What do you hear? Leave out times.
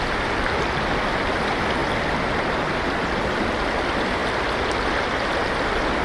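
River water flowing and rushing steadily, an even hiss of moving water with a low rumble underneath that swells and fades.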